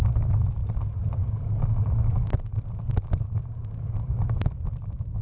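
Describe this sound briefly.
Bicycle ridden fast along a tunnel towpath, heard from a camera mounted on the bike: a steady low rumble of tyres and moving air on the microphone, with scattered clicks and knocks as the bike rattles over the uneven path.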